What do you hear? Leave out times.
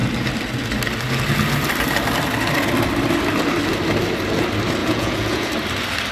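Model passenger train rolling past on its track.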